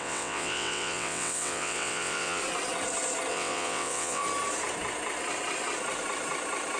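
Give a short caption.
Miniature RC truck's sound module playing a recorded truck sound with reversing beeps through its small speaker.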